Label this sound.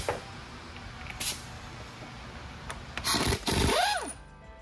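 air hammer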